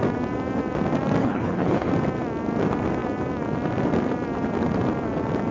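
Buzzing whine from a Parrot Disco's electric motor and propeller over a steady rush of wind. The whine wavers slowly up and down in pitch and fades near the end.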